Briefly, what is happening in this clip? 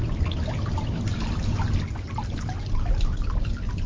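Shallow stream running over rocks, a steady babble of flowing water full of small gurgles and splashes.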